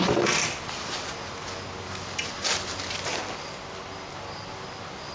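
Handling noise from a small sailboat's mast and sail: a loud rustle at the start, then two sharp knocks about half a second apart a little before the middle.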